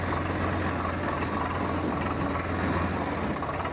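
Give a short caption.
Swaraj 855 tractor's diesel engine running steadily at low revs, heard close up from the driver's seat.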